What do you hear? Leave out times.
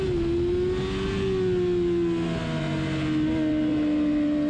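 Kawasaki ZX-6R inline-four motorcycle engine running at high revs, its pitch sweeping up and down as the bike speeds up and slows, with a few abrupt steps in pitch.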